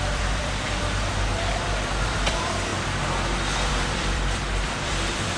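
Steady low engine rumble, like a nearby idling vehicle or traffic, with faint background voices and a single sharp knock about two and a half seconds in.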